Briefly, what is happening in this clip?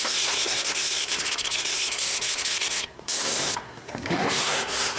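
Hand block sanding of a car trunk lid's primer surfacer with 220-grit paper on a sanding block.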